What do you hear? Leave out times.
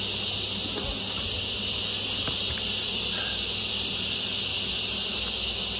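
Steady, high-pitched drone of insects that holds level without a break, with honeybees swarming over the opened hive among them.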